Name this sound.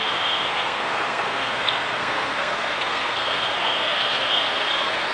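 birds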